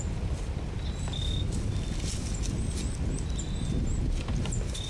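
Wind rumbling on the microphone, with deer hooves stepping and rustling in dry leaves as they feed. A small bird's short high chirps repeat over it.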